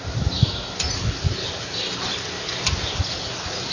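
Small scissors snipping through ficus leaves: three sharp clicks about a second or two apart. Faint birds chirp in the background.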